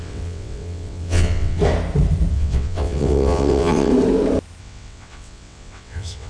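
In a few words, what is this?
elevator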